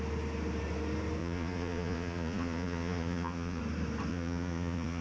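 Volvo tracked excavator's diesel engine running steadily under working load, with pitched tones that shift as the boom and bucket move soil. A few faint knocks come a little past the middle.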